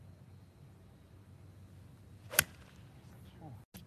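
A golf iron strikes a ball on a full swing: a single sharp crack about two and a half seconds in.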